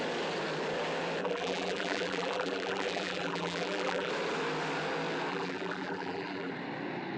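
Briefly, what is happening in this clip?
A field of big-block V8 dirt modified race cars running flat out around the oval.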